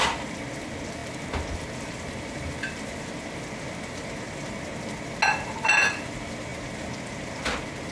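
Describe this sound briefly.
Chicken thighs sizzling steadily skin-side down in a stainless steel frying pan.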